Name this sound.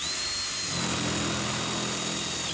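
drill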